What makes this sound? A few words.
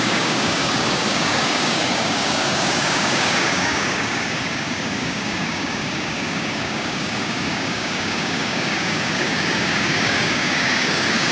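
ocean surf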